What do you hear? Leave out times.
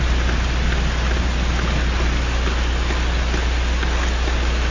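Steady thunderstorm rain.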